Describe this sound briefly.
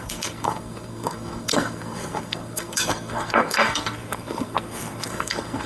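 Eating with chopsticks at a table: scattered light clicks of chopsticks against plates and bowls, mixed with chewing and mouth sounds.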